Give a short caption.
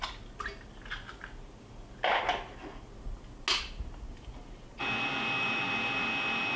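Kitchen handling noises.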